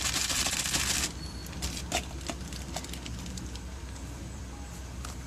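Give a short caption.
Crinkling and rustling of a flour packet being handled and opened.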